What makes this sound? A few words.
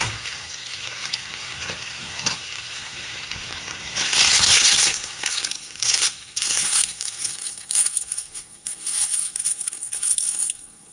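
parchment paper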